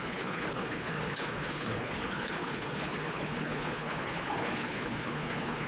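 Several light clinks of a metal spoon against a saucepan as a braised short rib is lifted out and set on a plate, over a steady background hum.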